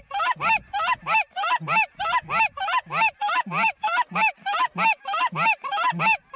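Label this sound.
goose call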